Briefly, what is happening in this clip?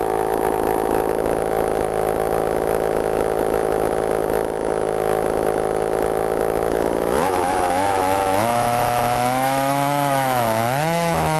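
Sachs Dolmar 120 Super two-stroke chainsaw idling steadily.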